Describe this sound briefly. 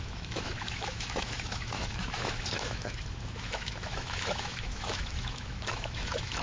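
A dog splashing and wading in shallow water as it goes after a large carp, with irregular splashes throughout over a steady low rumble.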